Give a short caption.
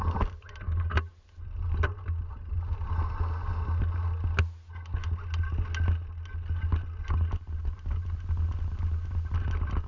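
Wind buffeting a handlebar-mounted camera's microphone, with the low rumble of a mountain bike's tyres and the clatter of the bike rolling down a rough grassy singletrack.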